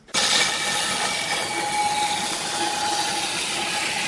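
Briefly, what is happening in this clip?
Band saw cutting a thick rough-sawn wooden board along a curve: steady sawing hiss over the whine of the running blade. A fast rattling rhythm comes first.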